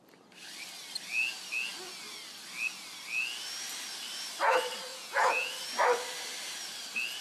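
A small motor, most likely the lure machine pulling the plastic rabbit, starts up and runs with a steady whir and short high squeaks. Over it a dog barks three times in excitement, about two-thirds of a second apart.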